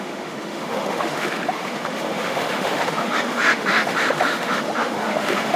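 Ducks quacking: a quick run of about six calls halfway through, over faint, steady background noise.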